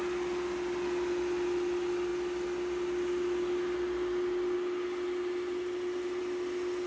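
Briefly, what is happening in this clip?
Rubber-tired feller buncher running with a steady high whine over its diesel rumble.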